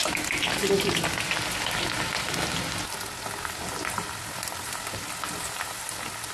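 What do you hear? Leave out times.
Hot coconut oil in a steel wok sizzling and spluttering as slices of aloe vera and red flower petals are dropped in.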